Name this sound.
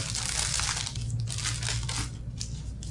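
plastic bag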